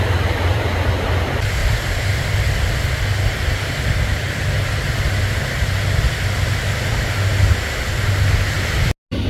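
Steady low rumble of wind buffeting the microphone, with an even background hiss. The sound cuts out completely for a moment near the end.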